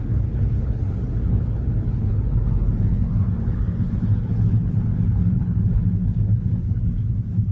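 Steady low rumble of a moving car heard from inside its cabin: engine and road noise while driving.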